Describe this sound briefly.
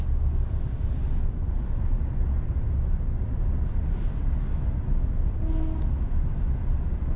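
Steady low rumble of a Laos–China Railway electric multiple-unit train running, heard from inside the passenger carriage, with faint clicks now and then.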